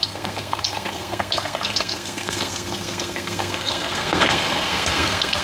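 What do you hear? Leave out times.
Batter-coated tempeh slices (tempe mendoan) deep-frying in a pan of hot oil: a steady sizzle full of small crackling pops. A few sharp knocks of a metal spatula against the pan stand out.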